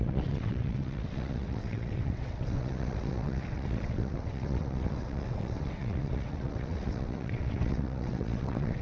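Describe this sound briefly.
Wind buffeting an action camera's microphone while kitesurfing at speed, a steady loud rush, mixed with the hiss and splash of the board cutting through the water.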